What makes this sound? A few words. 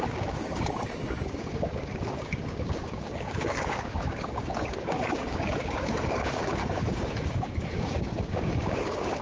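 wind and waves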